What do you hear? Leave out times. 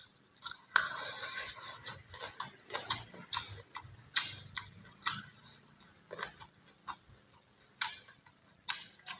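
Close-up eating sounds: irregular crisp crunches and chewing as green mango and food are bitten, with sharp clicks of chopsticks against a plate.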